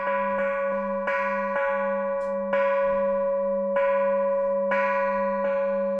구륭사 절에서...우연히, 스님은 종을 연주 하는 것이 들였다...by chance I was present when a monk intoned the small hanging bell within the temple at Gooreung-sa...